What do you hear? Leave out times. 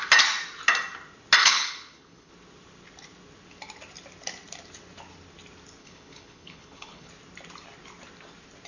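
Knife and fork cutting raw steak on a plate.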